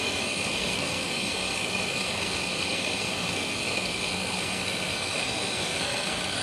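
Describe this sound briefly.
1988 Carrier International Series 27,500 BTU through-the-wall air conditioner running on cooling, heard close at its outdoor side: a steady rush of condenser airflow with a constant hum from its Toshiba rotary compressor. The unit is running normally and already blowing cold.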